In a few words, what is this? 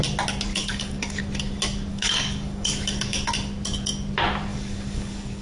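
fork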